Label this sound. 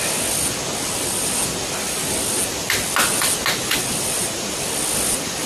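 clicks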